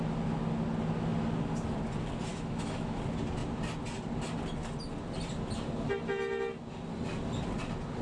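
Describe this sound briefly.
Hino RK bus's diesel engine and road noise heard from inside the cabin at highway speed, a steady low hum.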